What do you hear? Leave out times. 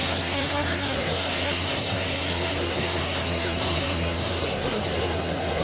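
Small single-engine biplane's engine and propeller running steadily at power, with heavy wind rush over the wing-mounted microphone.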